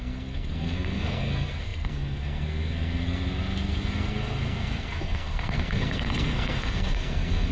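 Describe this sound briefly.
VW Beetle baja bug's 1641 cc air-cooled flat-four engine, heard from inside the cabin, revving up and down through the gears while driven hard off-road.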